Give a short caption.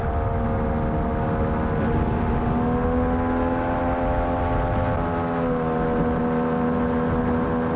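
Inflatable jetboat's engine running at speed with a steady drone.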